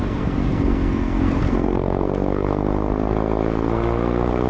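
KTM Duke 390's single-cylinder engine running through an aftermarket barrel exhaust while the bike is under way. About two seconds in the note steps up and then climbs steadily as the bike accelerates.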